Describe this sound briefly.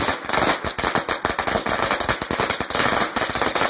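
A long string of firecrackers going off on the ground in a rapid, unbroken chain of bangs.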